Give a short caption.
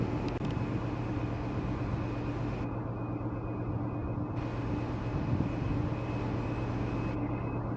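Diesel engines of an East Midlands Trains Class 222 Meridian running steadily: a continuous low drone with a thin high whine over it, and a few faint knocks.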